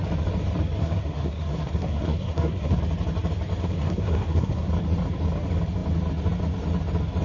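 Ford Mustang race car's engine idling with a steady low rumble as the car creeps forward at walking pace.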